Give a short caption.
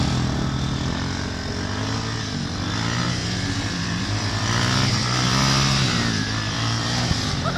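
Huansong 350 quad bike's engine running under held throttle while the quad carries two riders in a wheelie.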